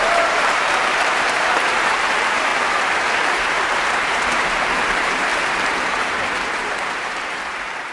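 Large audience applauding in a concert hall: dense, steady clapping that fades out over the last couple of seconds.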